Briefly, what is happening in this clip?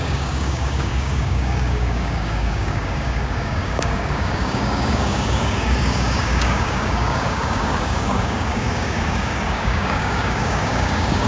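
Street traffic: cars passing slowly through an intersection over a steady low rumble.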